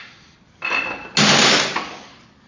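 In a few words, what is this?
metal strikes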